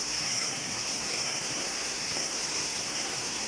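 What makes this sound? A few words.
waterfall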